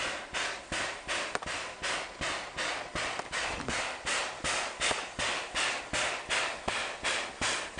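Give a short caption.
Chinese steam locomotive working under steam.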